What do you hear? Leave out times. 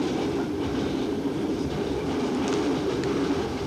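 Diesel multiple unit heard from the driver's cab: a steady engine and running drone, with the wheels clicking over rail joints.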